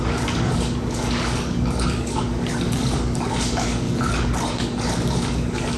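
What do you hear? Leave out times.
Worcestershire sauce dripped onto a rack of raw pork spare ribs and spread over the meat by hand: faint wet dripping and smearing with a few soft taps, over a steady low hum.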